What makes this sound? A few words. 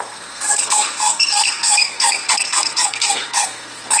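squeaky toy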